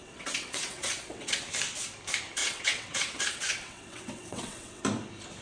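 Hand pump spray bottle of hair-setting product being sprayed onto hair in about a dozen quick squirts, three or four a second, stopping about three and a half seconds in.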